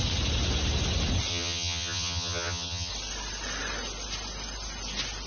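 Outdoor insect chorus: a high, steady chirring that pulses evenly, coming in about a second in as a low rumble cuts off.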